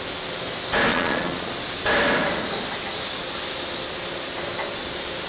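Electro-hydraulic forging hammer striking red-hot steel twice, about a second apart, each blow a heavy metallic impact that rings briefly, over steady loud noise. The sound cuts out abruptly near the end.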